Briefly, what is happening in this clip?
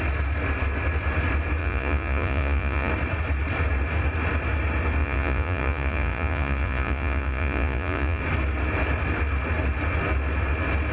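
Ultralight aircraft engine running loud and steady with rushing air, heard from inside the open cockpit during the takeoff roll and climb.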